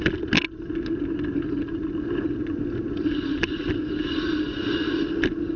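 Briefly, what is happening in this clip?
Bicycle riding over pavement, heard through a bike-mounted camera: a loud, steady rolling and rattling noise from the mount shaking.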